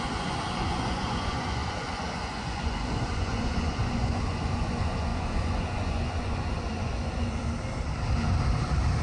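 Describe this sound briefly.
Freight train of covered wagons rolling past with its diesel locomotive, a steady rumble of wheels on rail.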